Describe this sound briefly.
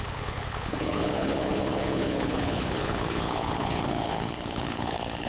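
Portable band sawmill's engine running steadily.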